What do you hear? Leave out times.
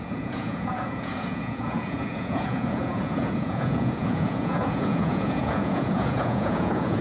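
Steam train of the Isle of Wight Steam Railway, hauled by O2 0-4-4 tank locomotive W24 Calbourne, rolling into the platform.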